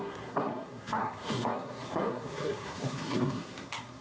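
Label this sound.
running mould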